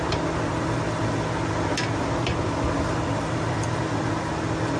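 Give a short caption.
A steady hum runs throughout, with a few light clicks and scrapes of wooden spoons against a stainless steel pot as glass noodles and vegetables are tossed.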